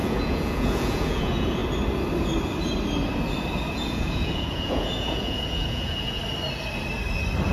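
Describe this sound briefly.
R160 subway train running into the station: a steady rumble of steel wheels on rail, with high wheel squeal coming and going.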